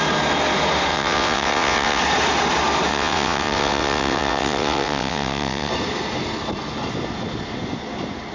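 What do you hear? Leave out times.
Northern passenger train running past, with a steady engine note and rail noise over the wheels.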